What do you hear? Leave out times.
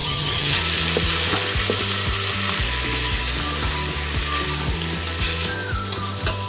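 Beans, onions and spices sizzling in the hot stainless inner pot of an Instant Pot on its sauté setting while a spatula stirs them, with small scrapes and clicks of the spatula against the pot.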